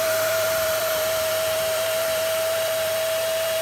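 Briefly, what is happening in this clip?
Hoover Dust Manager Pets 2300 W canister vacuum cleaner running steadily with a constant high motor whine while it sucks up bag dust and fluff.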